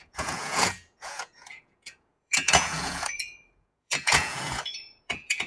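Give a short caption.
Cordless electric driver spinning already-loosened cylinder head nuts off a Rotax 447 engine's studs, in about eight short bursts of motor whir with brief pauses between them.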